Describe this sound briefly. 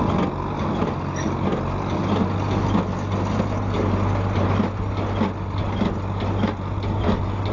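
Tractor engine running steadily while driving a New Idea 7210 inline small square baler through its PTO, the baler knocking in a fast, even rhythm as its plunger packs hay.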